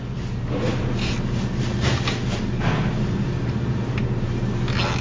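Hands rustling and handling wires and small plastic start-relay and capacitor parts in a refrigeration compressor's terminal box: a few short scuffs and rubs, over a steady low hum.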